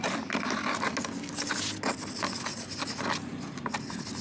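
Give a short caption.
Small wire brush scrubbing the rusty steel blades of a pair of scissors in a tub of soaking liquid, with metal clinks among the scratchy strokes.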